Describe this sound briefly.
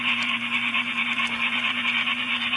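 N scale model steam locomotives running past close by.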